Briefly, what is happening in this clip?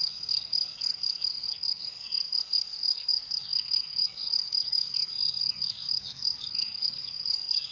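Meadow insects stridulating in the grass.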